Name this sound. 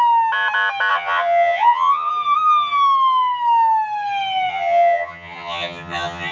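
siren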